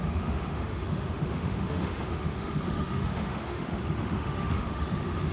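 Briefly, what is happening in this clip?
Tank cars of a freight oil train rolling past close by: a steady rumble, with the wheels clacking over the diamond crossing and a few sharper bangs. A faint wheel squeal comes and goes.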